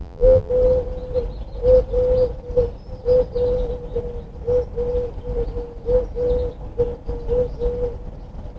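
A pigeon cooing: a long run of low hooting notes at one steady pitch, short ones and drawn-out ones in small groups, which stops shortly before the end. Faint high chirps from small birds sound in the background.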